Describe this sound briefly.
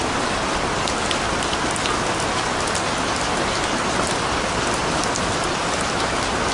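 Steady rain, an even hiss of rainfall with scattered sharp ticks of individual drops.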